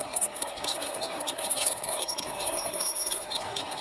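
LGB garden-scale container train passing on a curve, its two-axle container wagons' wheels giving short, high squeals that rise and fall, mixed with scattered clicks and a steady hum underneath.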